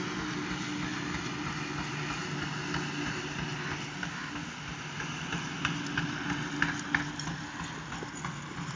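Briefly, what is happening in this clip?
A horse's hoofbeats as it runs, with a steady engine hum throughout.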